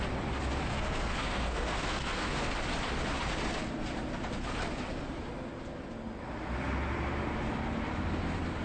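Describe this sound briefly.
Scania CN94UB Omnicity city bus heard from inside while it drives.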